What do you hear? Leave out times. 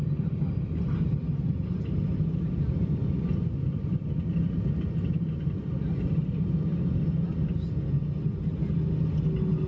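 Steady low rumble inside the cabin of an MD-80 jetliner rolling along the runway after touchdown: engine and wheel noise.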